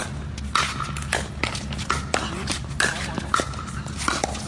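Pickleball paddles hitting a plastic pickleball in a quick rally: about eight sharp pops with a short ring, a little under two a second, some louder than others.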